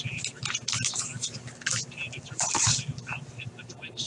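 Typing on a computer keyboard: quick, irregular keystrokes with a busier, louder flurry near the end, over a faint low hum.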